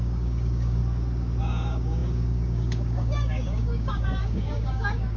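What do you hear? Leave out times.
Boat's engine running with a steady low drone.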